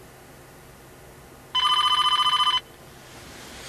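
A telephone rings once, a single trilling ring about a second long starting near the middle, with faint room tone either side.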